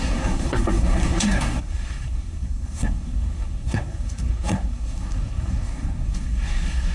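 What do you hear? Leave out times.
A crisp, crumb-coated fried sandwich handled with a wooden spatula on a wooden board, with light scrapes.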